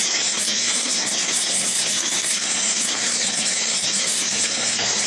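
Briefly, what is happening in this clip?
Angus beef steak sizzling on the ridged plate of an electric grill: a steady frying hiss with a few small pops.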